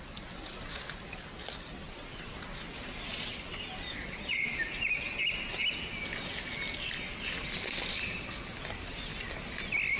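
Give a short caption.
Steady high-pitched drone of insects in vegetation.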